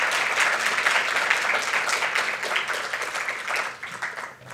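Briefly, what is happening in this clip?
Audience applauding, many hands clapping.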